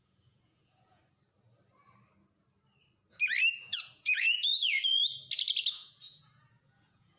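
Oriental magpie-robin (kacer) singing a loud phrase, starting about three and a half seconds in: whistled notes sweeping up and down, broken by a fast rattling trill near the end.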